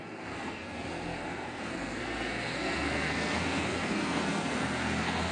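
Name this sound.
truck engine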